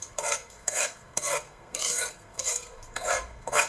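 A metal spoon scraping ghee tempering out of a metal kadai, in short strokes about twice a second.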